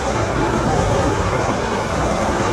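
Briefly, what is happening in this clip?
Sea waves washing and splashing against low rocks at the shoreline: a steady surf hiss over a low rumble, with no single crash standing out.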